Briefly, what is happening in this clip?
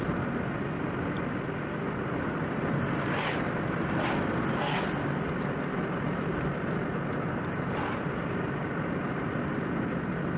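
Car being driven, heard from inside the cabin through a windscreen-mounted camera: steady engine and road noise, with a few short knocks or rattles scattered through it.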